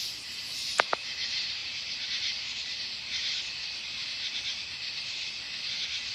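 Night insects chirring steadily in a high, shimmering drone, with two sharp clicks close together about half a second in.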